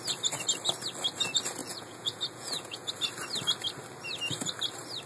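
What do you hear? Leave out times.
Young chicks, about two weeks old, peeping continuously with short falling cheeps, while they peck and scratch around a corncob in wood shavings, giving scattered light clicks and rustles.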